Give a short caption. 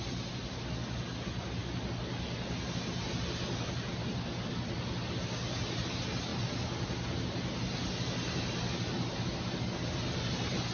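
Gravity-feed spray gun hissing steadily as compressed air atomises pearl coat onto a car's bonnet and bumper.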